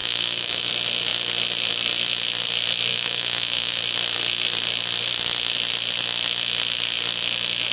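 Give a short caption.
AC TIG welding arc running on 3 mm aluminium sheet: a steady hiss with an electrical hum underneath.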